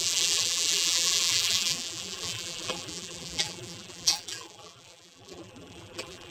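Water poured into hot fried masala in a pressure cooker, hissing and sizzling loudly for about two seconds. The sizzle then dies down as a metal ladle stirs the curry, with a few sharp knocks and scrapes against the pot.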